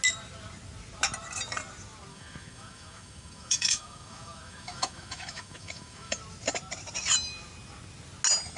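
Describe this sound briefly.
Miniature stainless steel toy pots, lids and ladles clinking against each other as they are handled: a scatter of sharp metallic clinks, some ringing briefly.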